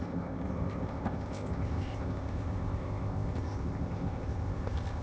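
Steady low rumble of wind and sea water around a small fishing boat, with a short click right at the start.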